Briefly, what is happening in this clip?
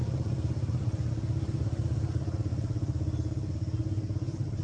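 A steady low engine rumble, like a motor running at a constant speed.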